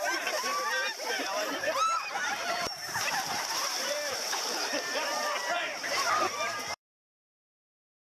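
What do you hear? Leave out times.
A crowd of people chattering and talking over one another, many voices at once, over a steady high hiss.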